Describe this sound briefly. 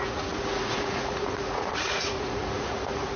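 Bicycle pedals being threaded into aluminium crank arms and tightened with a hex key.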